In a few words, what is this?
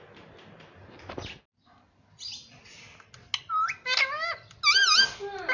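parrot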